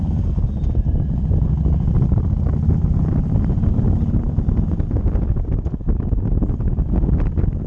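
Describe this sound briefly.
Motorcycle engine running at a steady cruise, heard with wind buffeting on a helmet-mounted microphone.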